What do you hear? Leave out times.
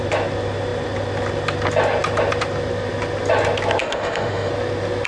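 Irregular clicks of keys being pressed on a Wyse PC keyboard, a few at a time, over a steady electrical hum.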